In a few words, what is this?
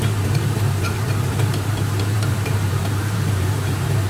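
fan motor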